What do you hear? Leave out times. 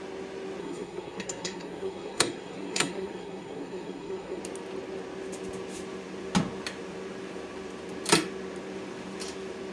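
A few isolated sharp metallic clicks and taps from a ratchet and spark plug socket working the spark plug out of a trash pump's small OHV engine, over a steady low hum.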